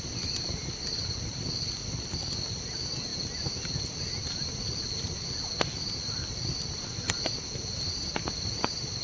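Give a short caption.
Crickets chirping in a steady, evenly pulsing chorus, with a campfire's burning embers giving scattered sharp crackles and pops.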